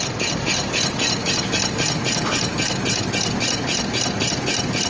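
Homemade diaphragm Stirling engine running, a steady rhythmic rubbing and rattling at about four strokes a second. The steel wool inside the displacer rubs a good bit, and perhaps something more than the steel wool is rubbing too.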